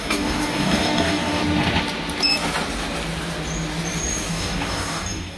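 Otis Gen2 elevator running: a steady machine hum over a low rumble, its tone dropping to a lower pitch about two seconds in.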